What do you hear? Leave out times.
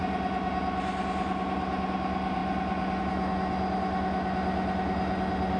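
DB Cargo Class 66 diesel locomotive's two-stroke EMD engine running steadily at low power, an even note with a constant whine, as the locomotive moves slowly.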